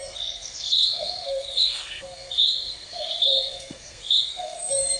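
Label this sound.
chaffinch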